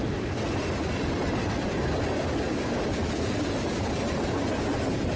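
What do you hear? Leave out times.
Freight cars rolling past at speed close by: a steady, loud rumble and rattle of steel wheels on rail, with quick wheel clacks running through it.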